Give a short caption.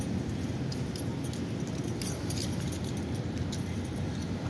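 Keys jingling in scattered light clicks over a steady low rumble.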